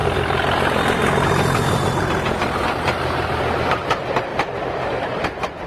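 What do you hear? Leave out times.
An OO gauge model diesel locomotive and its tank wagons passing close by.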